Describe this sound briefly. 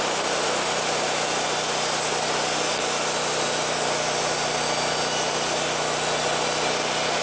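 Wood-Mizer LT40 Wide band sawmill cutting along a pine log: the engine runs steadily under load beneath the loud hiss of the band blade in the wood.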